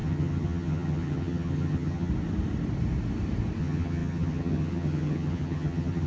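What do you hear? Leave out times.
Steady cabin noise of a Boeing 757-200 heard from a window seat beside the wing during the descent to land: jet engines and rushing air, mostly a low rumble with faint steady tones above it.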